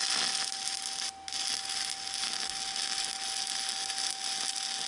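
Shielded metal arc (stick) welding arc from an E7018 1/8-inch electrode running a vertical-up bead: a steady crackling hiss that briefly drops out about one and a half seconds in.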